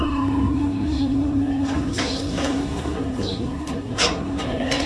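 Totapuri goats moving about a pen. There is one sharp metallic clank with a short ring at the start, then a few light knocks over a steady low hum.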